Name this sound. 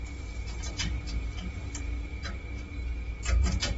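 boiler controls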